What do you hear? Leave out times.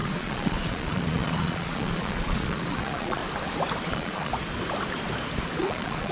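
Small river flowing steadily past logs and banks: an even rush of running water with scattered small ticks and splashes.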